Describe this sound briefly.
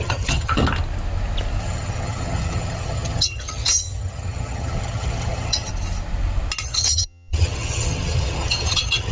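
Scattered light metallic clinks and taps of steel pieces being handled.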